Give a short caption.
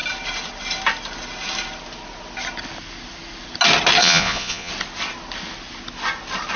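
Dried baby sardines being stirred in a pan with a utensil: a run of light clicks and scrapes.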